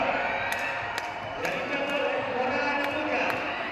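A commentator's voice over a stadium public-address system, with crowd noise, as an 800 m race nears the finish. A few sharp clicks are scattered through it.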